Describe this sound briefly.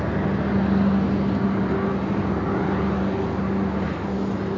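Steady engine hum with road traffic noise.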